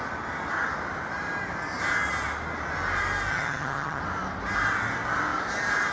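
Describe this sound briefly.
Several crows cawing over and over, calls overlapping, in the breeding season. A steady low rumble of traffic runs underneath.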